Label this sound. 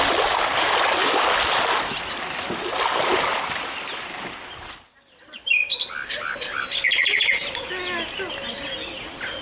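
stream, nightingale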